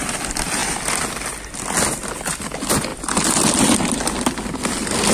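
Irregular rustling and crinkling of chopped corn silage on a plastic tarp as goats nose through the heap and eat.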